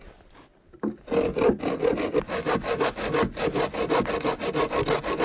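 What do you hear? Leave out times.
Hand saw cutting through a wooden plank: a few light knocks of handling.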